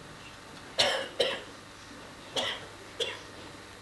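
A man coughing four times in two pairs of short, sharp coughs.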